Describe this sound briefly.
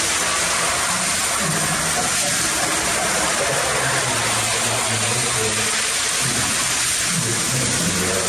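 Hose spray gun hissing as it sprays water over the milking units to rinse them.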